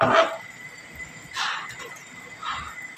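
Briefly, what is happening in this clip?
A cooking utensil knocking and scraping against a pan as chicken pieces are moved around in sauce.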